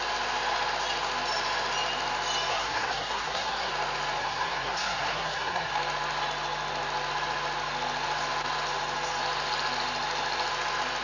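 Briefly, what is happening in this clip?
Home-movie film projector running steadily, its motor and film transport making a continuous mechanical whir with a few steady tones.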